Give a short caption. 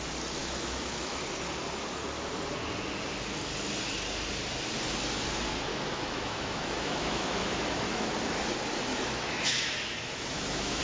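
Go-kart engines running as karts lap an indoor track.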